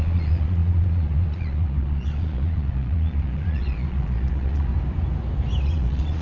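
A few short, scattered bird chirps over a steady low rumble.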